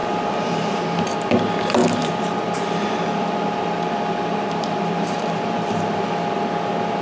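Camera being handled: a light knock about one and a half seconds in and a sharper one at about two seconds, over a steady electrical hum with several tones.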